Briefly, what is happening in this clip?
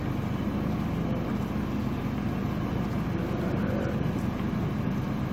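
Steady motor-vehicle engine and road-traffic noise with a constant hum.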